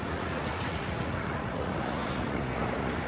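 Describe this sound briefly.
An M29 Weasel tracked vehicle is driving over sand and dirt, its six-cylinder Studebaker engine running steadily under load.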